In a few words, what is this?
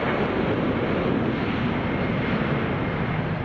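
jet engine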